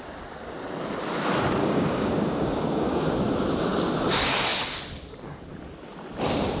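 Ocean surf on a beach: a wave swells, breaks and washes up over several seconds, then another surges in sharply near the end, with wind buffeting the microphone.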